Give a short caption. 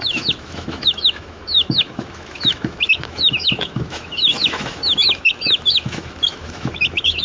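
A brood of Wyandotte chicks peeping continuously: many short, high chirps overlapping one another without a break.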